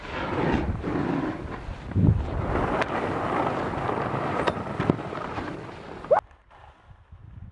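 Snowboard running over packed snow, its edges scraping, with wind buffeting the microphone and a few sharp clacks of the board. The sound cuts off suddenly about six seconds in, leaving only faint background.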